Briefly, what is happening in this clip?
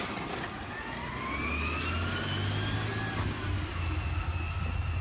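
Amrep automated side-loader garbage truck on an Autocar chassis: the hydraulic arm whines in rising and falling steps as it lifts and dumps a recycling cart, with repeated bangs and clatters from the cart and the falling recyclables.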